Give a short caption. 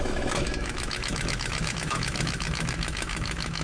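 Film projector clatter: a steady hiss.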